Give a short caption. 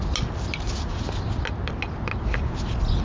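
Hammer blows on the water pump of a BMW E36 engine, knocking the loosened pump free of the block. The blows come in quick runs of several strikes, with short pauses between the runs.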